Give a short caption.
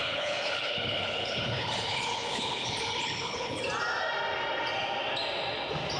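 Basketball being dribbled on a hard court, with players' and crowd voices.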